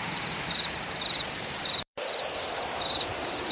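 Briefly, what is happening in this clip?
Looped forest ambience.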